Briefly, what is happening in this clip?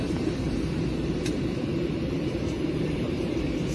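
Jet airliner cabin noise while rolling on the runway after landing.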